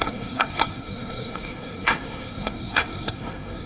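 Sharp clicks and knocks of a Remington 597 rifle's trigger assembly being fitted into its stock by hand. There are a few scattered knocks, the loudest about two seconds in and another about three seconds in.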